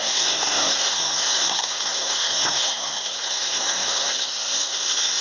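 Chopped onions sizzling in hot oil in a pan, a steady hiss with a few faint scrapes and taps from a steel ladle stirring them.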